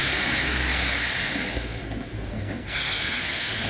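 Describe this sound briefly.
Britannia, a BR Standard Class 7 steam locomotive, venting steam.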